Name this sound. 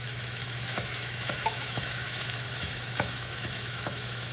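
frying food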